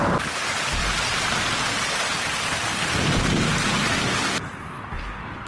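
Rain-swollen creek running fast, a steady, even rush of water. It cuts off sharply near the end, leaving a quieter background of wind.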